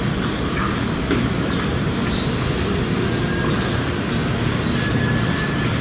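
Steady outdoor background rumble with a few faint, thin bird chirps and whistles over it.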